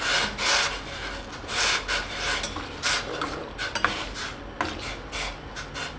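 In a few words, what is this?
spoon stirring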